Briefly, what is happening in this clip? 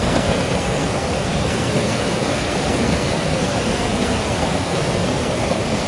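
Mountain river rushing over rocks and rapids: a steady, even wash of white water.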